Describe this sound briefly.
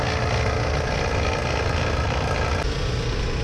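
Steady, loud drone of running shipboard machinery.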